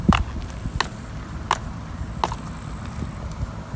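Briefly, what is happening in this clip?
A pair of muddy high-heeled sandals knocked against each other to shake off the caked mud.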